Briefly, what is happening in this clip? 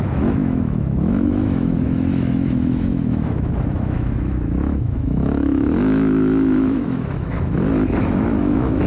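Motocross dirt bike engine revving up and falling back again and again as the bike accelerates, shifts and slows around a dirt track.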